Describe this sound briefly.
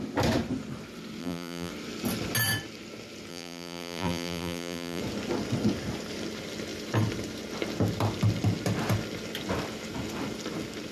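Diced potatoes frying in oil under a glass lid, a steady sizzle.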